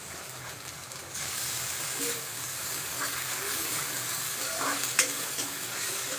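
Sliced onions, chillies and freshly added ginger-garlic paste sizzling in hot oil in a metal karahi while a metal spatula stirs and scrapes them around the pan. The sizzle grows louder about one and a half seconds in, and the spatula clicks against the pan a couple of times around five seconds in.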